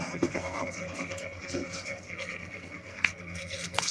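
Origami paper rustling and creasing under the fingers as it is folded, faint, with a few sharp crinkles from about two and a half seconds in, over a steady low hum.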